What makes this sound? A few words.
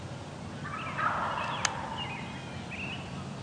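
wild turkey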